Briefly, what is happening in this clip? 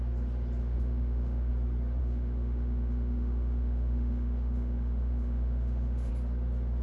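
Steady low mechanical hum, unchanging throughout, with faint small clicks now and then.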